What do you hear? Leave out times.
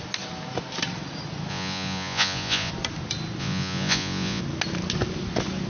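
Machete chopping cassava tubers off their stems.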